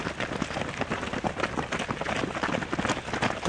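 Footsteps of a pack of runners passing close by on a gravel path: many quick, overlapping footfalls with no gaps between them.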